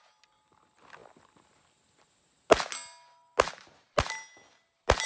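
Rimfire (.22) pistol shots at steel plates, each sharp crack followed by the steel target ringing: a fainter shot about half a second in, then four louder ones spaced under a second apart near the end, the last one ending the string.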